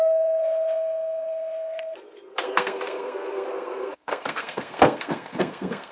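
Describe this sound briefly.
A doorbell chime rings.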